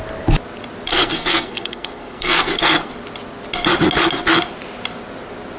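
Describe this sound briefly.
Lemon being zested on a metal rasp grater.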